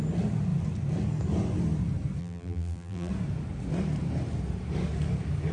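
Vehicle engine running with a steady deep rumble.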